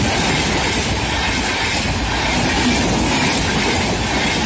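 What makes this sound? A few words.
train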